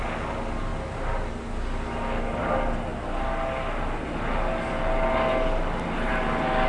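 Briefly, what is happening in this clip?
Two helicopters, a Sécurité Civile Eurocopter EC145 and a Gendarmerie Nationale EC135, flying past with a steady rotor and turbine drone.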